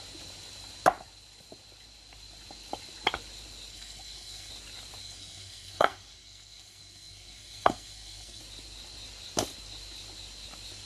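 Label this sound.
chopping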